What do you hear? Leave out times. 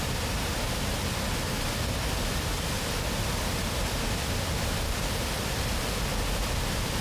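Kvinnafossen, a tall waterfall, pouring down a rock face and rushing through the gully below: a loud, steady, unbroken sound of heavy falling water.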